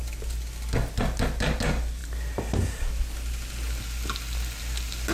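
Spatula knocking and scraping against a wok while stir-frying vegetables: a quick run of clicks about a second in, then a few scattered knocks, over a low sizzle.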